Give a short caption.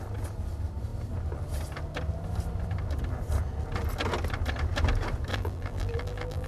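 Lexus GX470's V8 engine running at low speed as the SUV creeps through about a foot of snow, heard from inside the cabin as a low steady rumble. Scattered knocks and clicks run through it.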